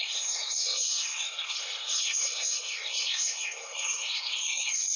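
Several songbirds singing at once, a dense overlapping chorus of quick high chirps and trills.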